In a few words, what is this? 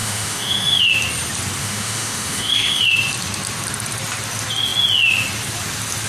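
bird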